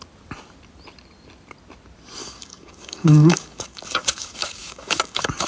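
Wet clicking and smacking of a person chewing a piece of raw camel meat that is hard to chew down, in irregular clicks through the second half after a quiet stretch, with a short hummed "mm" just before them.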